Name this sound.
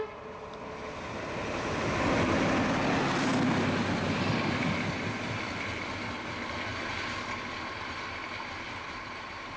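train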